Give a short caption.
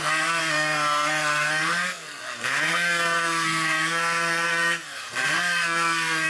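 Timbersports hot saw, a custom racing chainsaw with a two-stroke motorcycle-type engine, running flat out through a log in three cuts to take off three discs.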